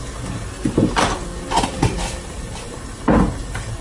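Small kitchen containers being handled and set down on a counter: a few light knocks and clicks, then one sharp knock a little over three seconds in.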